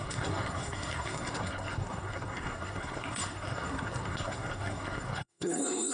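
A pan of tofu stew simmering and bubbling, with soft pops and crackles and one sharper click about halfway. Near the end it cuts off, and a jingly intro tune with bell-like tones begins.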